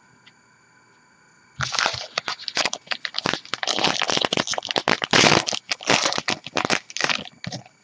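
Foil wrapper of a 2014 Topps Gypsy Queen baseball card pack being torn open and crinkled by hand: a dense run of sharp crackles that starts about two seconds in.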